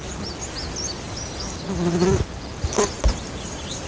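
A brief low buzz about two seconds in, then two sharp knocks, over faint high chirping.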